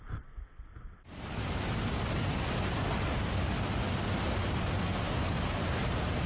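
Steady rush of a rocky jungle stream and its small waterfalls, starting abruptly about a second in; before that, only a few faint clicks.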